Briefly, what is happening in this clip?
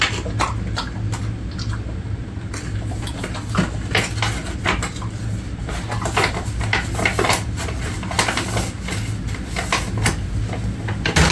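Jindo mix dog chewing a hand-fed treat: irregular crunching and clicking.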